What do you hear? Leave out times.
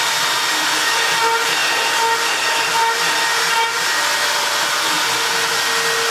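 Makita trim router, serving as the spindle of an X-Shaper Plus CNC router, running steadily at high speed with a whine over a hiss as it cuts insert holes into an MDF spoil board.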